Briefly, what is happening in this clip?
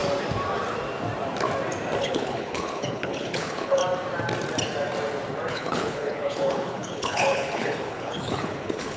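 Pickleball rally: paddles striking a hollow plastic pickleball in a string of sharp pops at irregular intervals, echoing in a large indoor hall.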